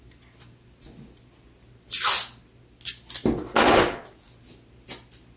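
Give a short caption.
Masking tape being pulled off the roll and torn.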